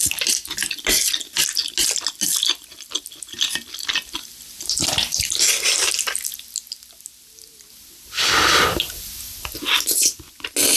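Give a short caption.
Close-miked slurping and chewing of saucy spicy black bean instant noodles.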